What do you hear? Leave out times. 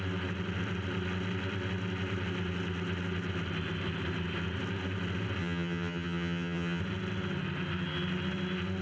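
DJI Phantom quadcopter's electric motors and propellers buzzing steadily, heard close up from on board.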